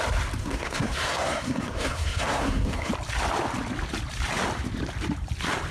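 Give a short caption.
A bucket bailing water out of a shallow, muddy paddy pool to drain it for catching fish by hand.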